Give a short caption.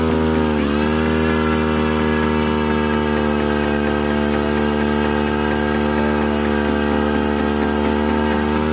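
Yamaha YFZ quad with a swapped-in Kawasaki Z650 engine held at high revs through a long burnout, spinning its rear tyres on wet asphalt. The engine note stays nearly steady, wavering and dipping slightly now and then.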